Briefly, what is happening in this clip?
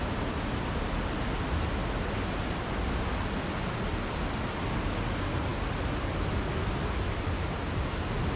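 Fast mountain stream rushing through a narrow rocky gorge: a loud, steady rush of white water.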